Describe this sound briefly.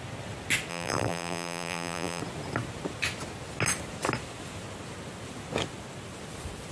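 Flat stones clinking and knocking against one another as they are set by hand onto a stacked stone wall: about nine sharp, separate knocks at irregular intervals.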